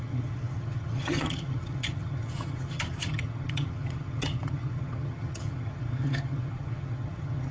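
Light clicks and taps of an aluminium-and-wood birdhouse being handled as its hinged panel is closed and the hook latch worked. The loudest knock comes about a second in, with a quick run of small clicks after it and a sharp click about four seconds in, all over a steady low hum.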